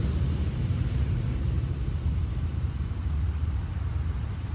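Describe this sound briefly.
Police motorcycles and other vehicles of a slow motorcade passing, their engines running.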